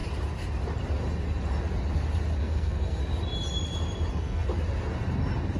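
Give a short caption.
A freight train's cars (covered hoppers, gondolas and boxcars) rolling past on the track: a steady, heavy rumble of steel wheels on rail.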